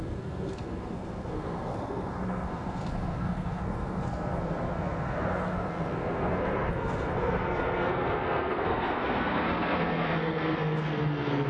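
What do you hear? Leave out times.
Formation flypast of a Douglas DC-3 with several smaller aircraft: a loud, steady engine drone overhead.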